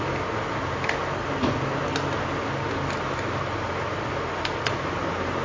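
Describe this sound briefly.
Small sharp clicks and ticks, about six spread unevenly, as a precision screwdriver works the screws of a Redmi 9 smartphone during disassembly, over a steady low hum.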